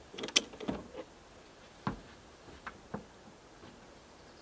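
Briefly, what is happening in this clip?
Scattered clicks, knocks and rattles from the latches and hinged side window flaps of a pickup hardtop cabin being unlatched and pushed open from inside.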